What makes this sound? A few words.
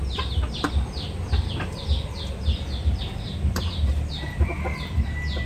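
chicken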